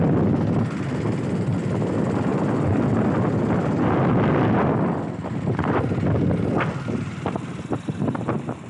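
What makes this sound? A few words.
motorcycle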